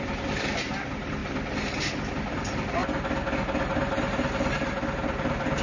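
A Kato crawler excavator's diesel engine running steadily, its throb growing a little louder about two and a half seconds in, with a steady whine over it and a few sharp knocks.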